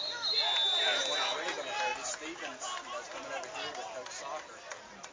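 Referee's whistle blowing a steady, shrill blast of about a second and a half that dips slightly in pitch partway through, signalling the play dead. Many voices of players and spectators talk and shout around it.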